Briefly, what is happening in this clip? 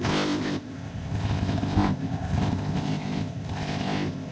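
Monster truck engine revving hard over and over, its pitch climbing and falling with each burst of throttle.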